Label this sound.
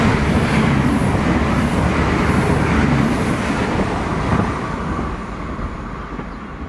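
train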